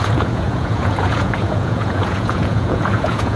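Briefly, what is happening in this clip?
The North Face Back To Berkeley III hiking boots splashing step by step through a shallow stream, over the steady rush of the flowing water.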